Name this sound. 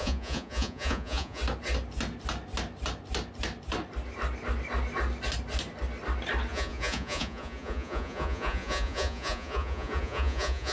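power hammer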